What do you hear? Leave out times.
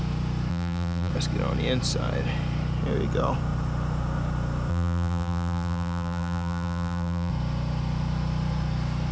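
Steady low drone of an idling engine, unchanging throughout.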